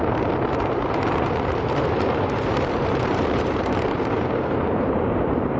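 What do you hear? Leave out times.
Delta II rocket's first-stage engine and strap-on solid rocket boosters during liftoff and ascent, heard from a distance as a loud, steady rocket noise with crackle.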